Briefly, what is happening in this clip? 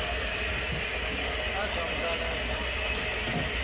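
Busy street food stall ambience: a steady low rumble and hiss, with voices in the background and a few sharp metal clinks.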